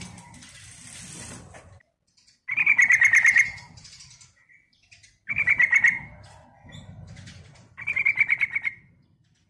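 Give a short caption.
Yellow-vented bulbul singing.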